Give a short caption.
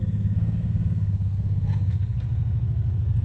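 Side-by-side UTV engines running at low revs as the rigs crawl up a steep dirt trail.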